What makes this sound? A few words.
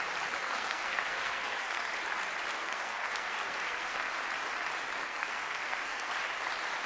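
applause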